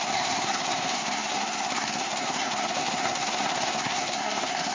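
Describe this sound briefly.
Chinese D30 single-cylinder diesel engine running steadily under load, driving a rotary ditch-digging cutter through wet paddy mud.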